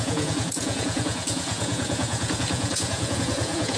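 Motorcycle engine idling with an even, rapid pulse, and a few sharp clicks over it.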